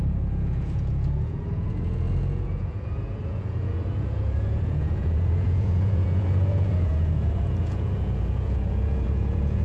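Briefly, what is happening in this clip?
Volvo B7TL double-decker bus under way, its six-cylinder diesel and driveline heard from the upper deck as a heavy low rumble with a whine that rises and falls through the gears.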